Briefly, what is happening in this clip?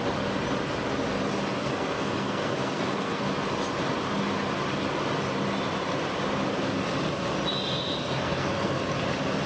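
Bonda batter deep-frying in a kadai of hot oil: a steady sizzling hiss, with a low hum underneath.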